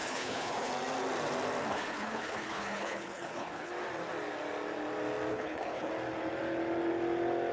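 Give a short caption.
Two V8 muscle cars launching off the drag strip start line and accelerating hard at full throttle, engine pitch climbing and dropping back at each gear shift.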